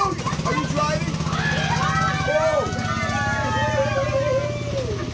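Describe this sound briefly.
Small engine of an antique-replica ride car running steadily as the car pulls away, with children's voices over it.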